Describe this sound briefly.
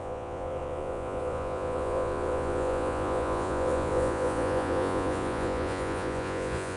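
A VL80K electric locomotive hauling a freight train, its running noise growing as it comes closer.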